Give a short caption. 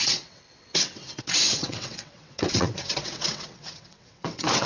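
Aviation snips cutting a thin sheet-metal strip into short pieces, with the cut pieces and the snips clattering onto a stone tabletop.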